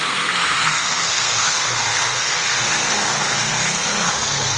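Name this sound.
sizzling pan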